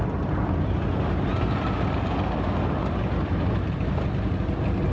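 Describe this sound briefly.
Wooden roller coaster train running along its wooden track: a loud, steady rumble and clatter.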